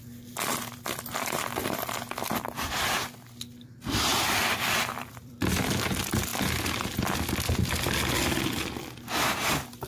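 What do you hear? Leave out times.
Dry dirt, paper confetti and small plastic gems crunching and crinkling as the pile is stirred, in irregular bursts with brief pauses between them.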